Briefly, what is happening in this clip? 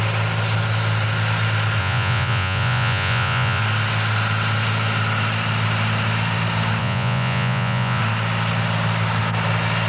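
John Deere tractor's diesel engine running at a steady speed under load while pulling a round baler, a constant low hum with no change in pitch.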